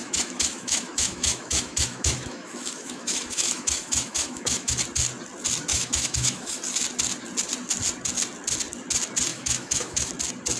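Quick, rhythmic dabbing of a wad of crumpled bubble wrap loaded with wet paint onto paper lying on a wooden table, about four light crinkly taps a second, with a short pause about two and a half seconds in.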